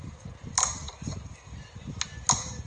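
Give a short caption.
Clear slime being pressed and poked by hand, with four sharp pops spread through over low sticky handling noise.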